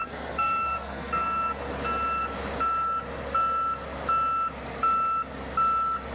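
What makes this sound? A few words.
snow groomer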